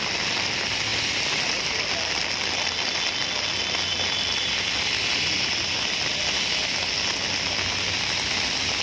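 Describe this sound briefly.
Heavy rain pouring down steadily, a constant hiss of rain on the ground and surfaces.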